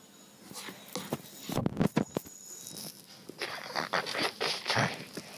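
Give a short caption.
Close-up handling noise: scattered knocks and thumps with rustling and scuffing against fur and a wooden floor.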